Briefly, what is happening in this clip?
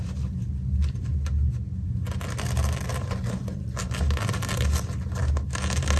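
Hamster scratching and rustling as it paws and burrows into soft woven fabric. The scratching comes in irregular spells with brief pauses.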